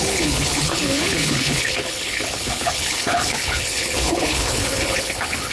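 Battered chicken pieces deep-frying in hot oil in a wok, a steady sizzle and bubbling, with a few metal clicks of a slotted spoon against the pan as fried pieces are lifted out.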